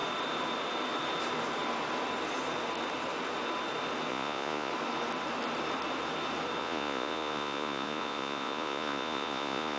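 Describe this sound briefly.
Korail 311000-series Seoul Subway Line 1 electric train running at speed, heard from inside the passenger car: a steady, even running noise of wheels on rail, with a few thin, steady high tones over it.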